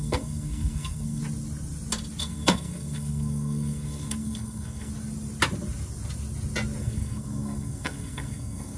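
A 5 mm Allen key working a bolt out of an aluminium skid plate: a handful of sharp, irregular metal clicks as the key is turned and reseated in the bolt head, over a steady low hum.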